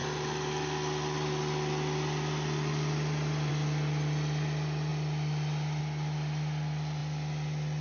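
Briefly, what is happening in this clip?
Diesel engine of a Bomag ride-on double-drum asphalt roller running steadily as the roller works back and forth over fresh asphalt.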